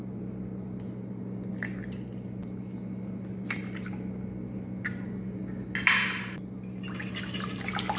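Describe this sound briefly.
Wire balloon whisk beating eggs in a glass bowl, clattering and scraping against the glass in two long spells, after a few scattered knocks and taps. A steady low hum runs underneath.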